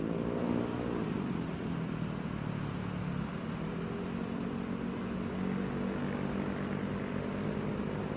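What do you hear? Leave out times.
Engine noise from passing vehicles.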